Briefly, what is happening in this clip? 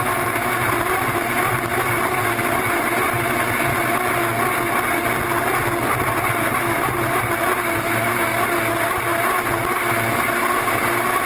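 Unlimited hydroplane's gas turbine engine running steadily at racing speed, heard from on board, with wind and water spray rushing past the hull.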